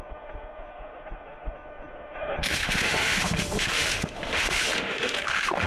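Muffled rumbling and knocking from an action camera in a jumper's hands as he drops. About two seconds in, a loud splash, then rushing, bubbling water as the camera plunges underwater in the pool.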